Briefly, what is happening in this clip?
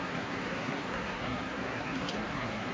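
Freight train's container wagons rolling past on the track above: a steady rumble of wheels on rails.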